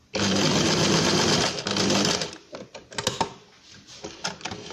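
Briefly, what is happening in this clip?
Electric domestic sewing machine stitching felt. A few faint clicks come first.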